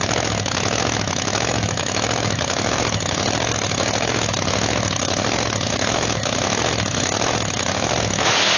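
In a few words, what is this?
drag car engine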